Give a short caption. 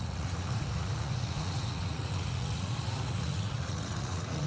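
Engines of several demolition derby compact cars running together in a loud, steady low rumble, their revs rising and falling as the cars drive and push.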